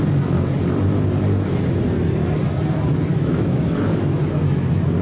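Mini four-stroke shifter ATV engines running steadily.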